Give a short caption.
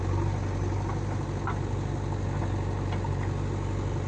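Diesel engine running steadily at low speed.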